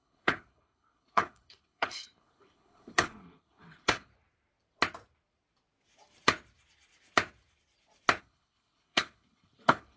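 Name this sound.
hammer on anvil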